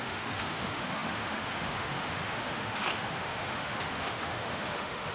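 Steady rushing of flowing stream water, an even hiss with no breaks. A single short click sounds a little past halfway.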